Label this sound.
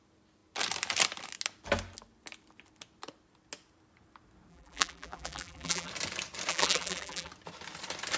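food packaging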